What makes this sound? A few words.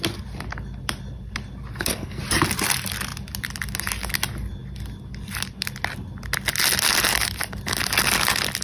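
plastic wrapper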